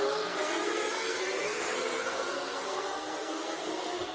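A pack of racing sportbikes accelerating past on a wet track, several engines overlapping with their pitch climbing as they pull through the gears. Loudest at the start, then slowly fading as they move away.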